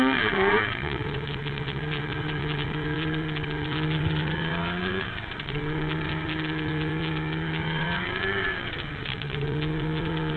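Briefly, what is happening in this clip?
Arctic Cat M8 snowmobile's 800 cc two-stroke engine running, its pitch rising and falling with the throttle through the turns.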